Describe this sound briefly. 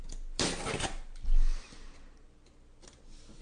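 A cardboard shipping case being torn open by hand: packing tape and flaps rip and scrape, and the boxes inside knock and slide against the cardboard as they are pulled out. It comes as a series of short rasps and knocks with brief pauses between them.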